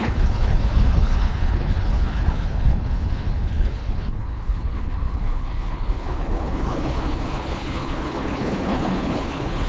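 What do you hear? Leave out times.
Heavy trucks running close by and moving off, their engine hum rising in pitch.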